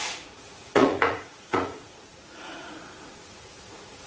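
Three sharp metal knocks and clunks of an adjustable wrench and parts being handled on a metal shaper under repair, about a second in, after a brief rustle.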